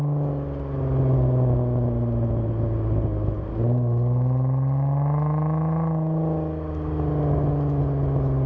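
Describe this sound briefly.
Chrysler 200's 3.6 L Pentastar V6 through an Apexi N1 aftermarket exhaust, heard right at the tailpipe while driving. The exhaust note repeatedly climbs under acceleration and drops sharply at each gear change.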